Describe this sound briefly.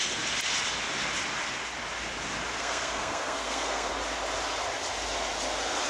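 Boeing 777 twin jet engines at high thrust as the airliner rolls past along the runway on its takeoff run.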